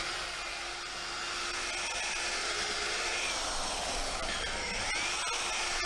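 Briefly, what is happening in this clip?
Electric rotary polisher with a round buffing pad running steadily against a car door's painted panel.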